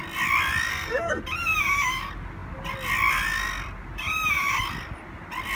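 Metal swing set squeaking rhythmically as the swings go back and forth, a rising-and-falling squeal about every second and a half.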